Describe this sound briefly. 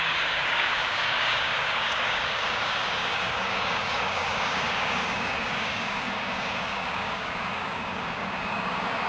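Boeing 737-800 airliner on its landing roll, its jet engines making a steady roar.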